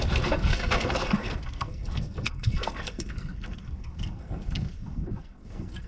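Water splashing and dripping in a boat's livewell as a bass is lifted out, in irregular splashes and drips that slowly grow quieter.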